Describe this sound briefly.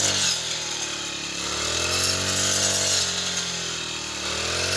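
Small petrol engine of a shoulder-slung brush cutter running with a metal blade through standing wheat.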